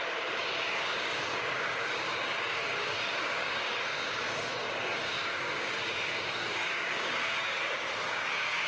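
Airliner jet engines at high takeoff power: a loud, steady rushing noise with a faint high whine running through it.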